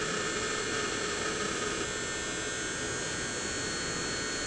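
Heat gun running steadily, a constant blowing hiss with a faint hum, heating a surface-mount regulator chip on a circuit board to melt its solder for removal.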